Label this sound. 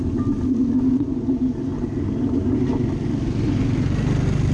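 motorbike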